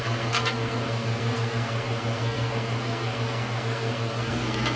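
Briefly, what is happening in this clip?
Garage unit heater's fan running with a steady low hum that pulses slightly. A couple of faint clicks come from work on the engine.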